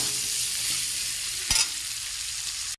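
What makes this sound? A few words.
frying food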